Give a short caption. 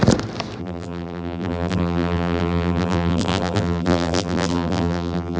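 New Jersey Transit multilevel passenger train at the station platform, a steady rumble and hum with scattered clicks and clanks.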